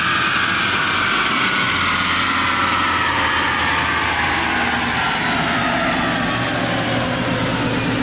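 Twin-turbo 2003 Mustang Cobra's 4.6-litre V8 running on a chassis dyno just after a pull, over a steady rushing noise, while a high whine slowly and steadily falls in pitch as the spinning parts wind down.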